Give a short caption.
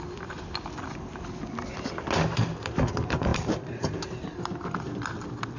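Small metal clinks and taps as a socket and bolts are handled on a motorcycle brake caliper.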